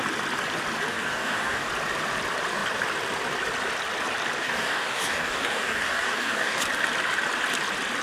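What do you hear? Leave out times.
Clear mountain stream flowing over rocks and small cascades: a steady, even splashing and trickling that never lets up.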